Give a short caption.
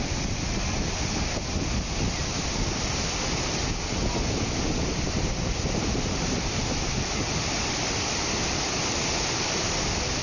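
Whitewater rapids of a fast mountain river rushing over boulders: a loud, steady rush of churning water.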